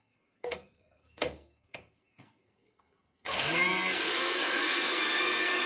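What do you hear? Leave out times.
A few knocks and clicks as the lid is pressed onto the steel mixer-grinder jar and the jar is set on its base.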